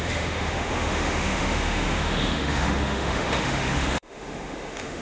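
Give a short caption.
Town road traffic going by, with cars, buses and motorbikes passing in waves.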